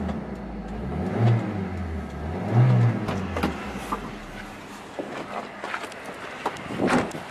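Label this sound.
van engine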